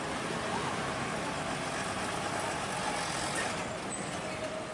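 Heavy box truck's diesel engine running steadily as the truck drives past.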